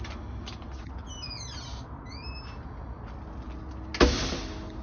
Sound effects > Objects / House appliances
Door Open and Close
A metal door opening and closing
opening, door, metal, close, open, closing, Metaldoor